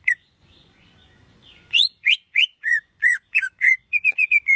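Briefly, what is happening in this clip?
Cucak ijo (green leafbird) singing.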